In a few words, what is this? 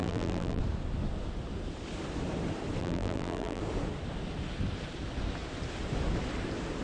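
ocean waves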